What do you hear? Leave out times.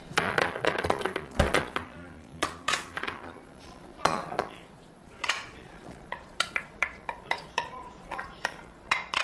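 Wooden spatula scraping and knocking against a plastic food container and a nonstick wok as stir-fried octopus is scraped into the pan, with many sharp clicks and clinks.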